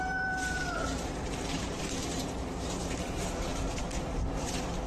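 A rooster crowing, its long held call dropping away and ending about a second in. Then soft rustling and light ticks of dry palm-straw strips being split and handled.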